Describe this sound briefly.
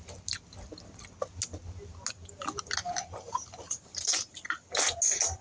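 A person chewing food close to the microphone, with irregular mouth clicks.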